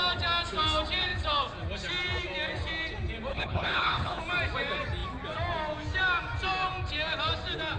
Taipei, Taiwan - Anti-nuclear movement
No NUKE, Binaural recordings
中正區 (Zhongzheng), 台北市 (Taipei City), 中華民國